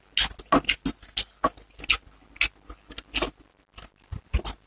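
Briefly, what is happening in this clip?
Close-miked eating by hand: chewing and wet mouth clicks, with fingers working rice and fish on a steel plate, in a dense, irregular run of short clicks.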